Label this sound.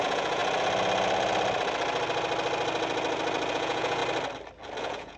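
sewing machine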